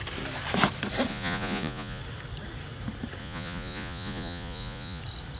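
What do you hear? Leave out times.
Forest insects chirping and trilling steadily in a high, even chorus, with a repeating pulsed call in places.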